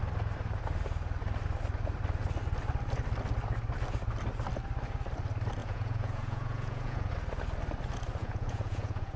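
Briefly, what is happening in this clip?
Yamaha Vixion's single-cylinder engine running steadily under way, its low rumble swelling and easing with the throttle, over a rough stony track with scattered light knocks and rattles.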